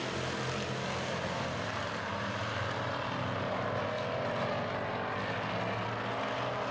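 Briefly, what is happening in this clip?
A pack of hobby-class racing pickup trucks with their engines running hard as they lap an oval. Several engine notes overlap, each rising and falling in pitch as the trucks accelerate and pass.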